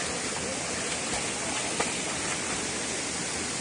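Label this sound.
waterfall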